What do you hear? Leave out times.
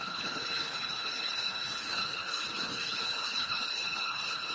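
Jet engines of a Northrop Grumman B-2 Spirit, its four F118 turbofans. A high whine of several tones falls in pitch and swells as the bomber passes. After a cut, a steady high jet whine holds.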